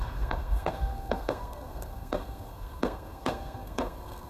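Sharp firework cracks, about eight at irregular intervals, from the rising effects of a ten-inch aerial shell as it climbs on its trail before bursting.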